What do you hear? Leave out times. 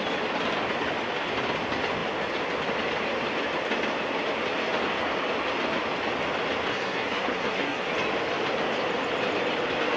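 Container train's freight cars rolling steadily past, with the continuous sound of steel wheels running on the rails.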